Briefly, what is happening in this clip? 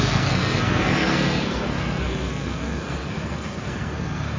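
Road traffic passing close, mainly diesel trucks with cars and motorbikes. Engines hum and pitch down as each vehicle goes by, with three louder passes.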